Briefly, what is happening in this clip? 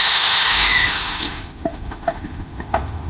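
Small corded angle grinder fitted with a chainsaw bar-and-chain attachment, running at full speed and cutting through firewood logs, which it cuts easily. There are three runs, each starting suddenly and winding down when it stops.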